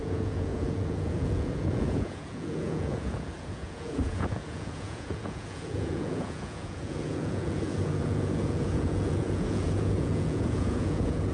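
Motorboat running at speed: a steady engine drone under rushing water and spray from the hull and wake, with wind buffeting the microphone. The engine hum drops back under the wind and water about two seconds in and comes back strongly about three seconds later.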